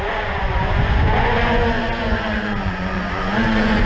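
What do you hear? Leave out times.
Tricopter's three motors and propellers buzzing in flight, the pitch dipping and rising again and again as the throttle is worked.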